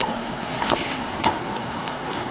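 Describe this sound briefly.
Horizontal window blinds being raised by the cord.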